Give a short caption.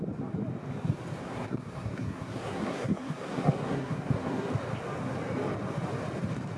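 Outdoor city ambience: a steady rush of wind on the microphone mixed with traffic noise, with voices of passers-by now and then.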